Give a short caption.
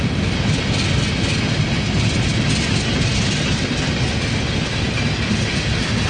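Freight train cars rolling past steadily, their wheels clacking over rail joints.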